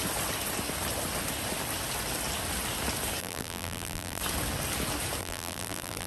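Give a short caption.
Steady rain falling on leafy plants.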